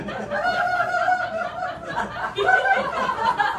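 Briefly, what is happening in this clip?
Audience laughing and chuckling in response to a comedy punchline.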